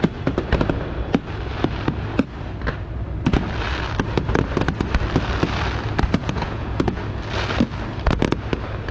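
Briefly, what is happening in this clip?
Fireworks display: aerial shells bursting one after another with sharp bangs, mixed with spells of crackling, over a constant low rumble.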